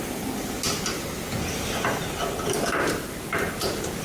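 A few light metallic clicks and ticks, scattered and irregular, as a small steel flat washer is handled and set against the aluminium transmission case as a shim for the speed sensor.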